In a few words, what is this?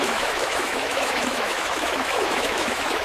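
water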